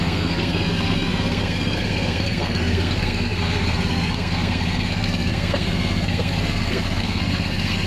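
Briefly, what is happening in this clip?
Stationary engine that drives a bandsaw mill, running steadily with a low hum.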